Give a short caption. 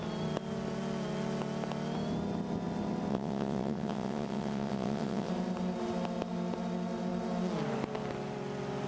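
DJI Phantom 2 quadcopter's four electric motors and propellers whining steadily, the pitch stepping up and down a few times as the throttle adjusts.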